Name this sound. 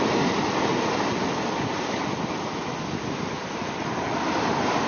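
ocean waves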